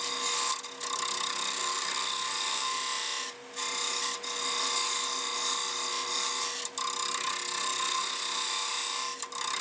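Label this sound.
wood lathe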